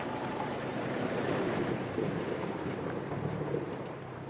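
Ford pickup truck driving through a shallow rocky river, its engine running as a low hum under the splashing rush of water around the wheels. The sound fades out near the end.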